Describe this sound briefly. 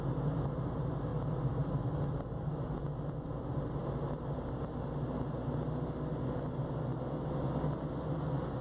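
Steady engine hum and tyre-on-road noise of a car heard from inside its cabin, the engine pulling up a winding climb.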